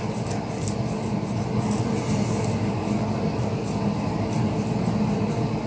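Cotton swab scrubbing a switch contact pad on a cruise-control button circuit board: faint, repeated scratchy strokes over a steady low hum, cleaning the dirty contact with isopropyl alcohol.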